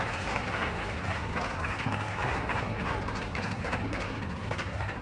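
Audience applauding: a dense patter of many hands clapping that gradually fades toward the end.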